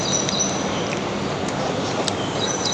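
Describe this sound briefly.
Outdoor ambience.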